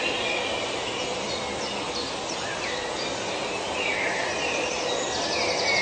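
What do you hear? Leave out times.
Forest ambience: a steady background hiss with birds calling and chirping throughout.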